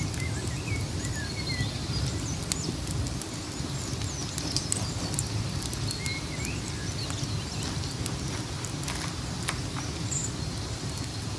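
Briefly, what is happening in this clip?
Ambience of a crackling fire: a steady low rumble with irregular sharp crackles and pops, and a few faint bird chirps.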